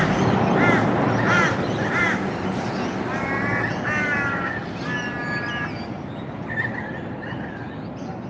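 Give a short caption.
Crows cawing.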